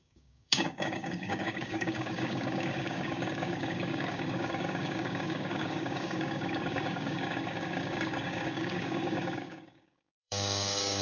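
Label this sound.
ultrasonic cleaner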